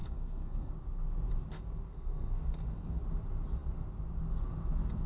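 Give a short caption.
Steady low rumble of a Mitsubishi Mirage's engine and tyres on the road, heard from inside the cabin, with a few faint clicks.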